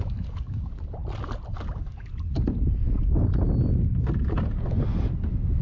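Wind rumbling on the microphone on a kayak, with irregular splashes and knocks on top.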